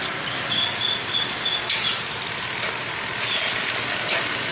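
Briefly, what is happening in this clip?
Street-food stall clatter: a ladle and aluminium pots knocking and scraping, over a steady hum of passing traffic.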